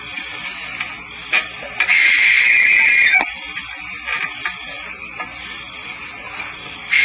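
Barn owl hissing call, a harsh rasping hiss a little over a second long, heard once about two seconds in and again starting near the end, with a few faint clicks between.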